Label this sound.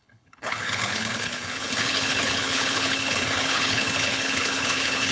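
hand mixer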